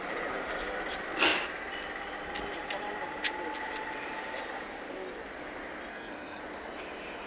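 Steady outdoor background noise over a town, with one short, loud noise about one and a half seconds in and a few faint clicks.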